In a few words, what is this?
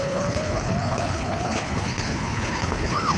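basketball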